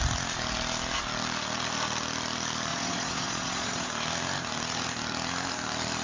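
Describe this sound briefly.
Small gas engine of a walk-behind push mower running steadily under load while cutting grass.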